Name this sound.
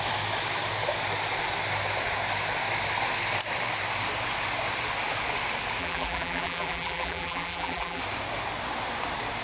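pool waterfall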